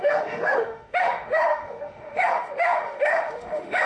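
A dog barking repeatedly, about two sharp barks a second, some coming in quick pairs.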